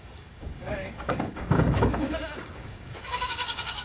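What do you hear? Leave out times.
Goats bleating.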